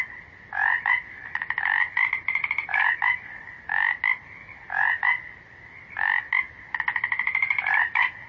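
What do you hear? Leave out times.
Frogs croaking.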